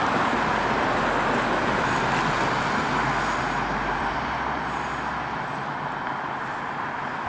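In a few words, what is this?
traffic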